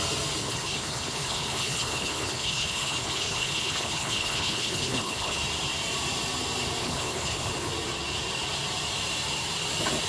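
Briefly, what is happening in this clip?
Large vertical band saw running and cutting through timber: a steady high hiss from the blade, with faint machine hum beneath and three brief sharp clicks spread through it.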